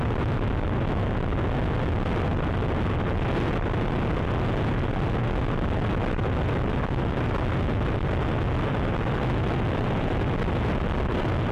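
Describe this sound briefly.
Loud, steady wind rumble and rush buffeting the microphone, unbroken throughout.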